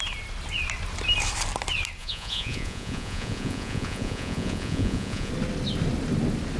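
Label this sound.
thunder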